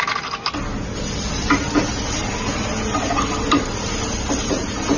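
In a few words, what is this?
spatula and pan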